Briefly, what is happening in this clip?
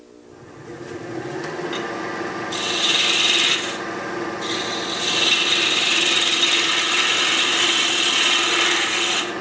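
Spindle gouge cutting apple wood spinning on a wood lathe.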